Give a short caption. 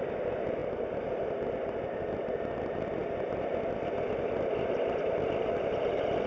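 Aprilia SportCity scooter under way.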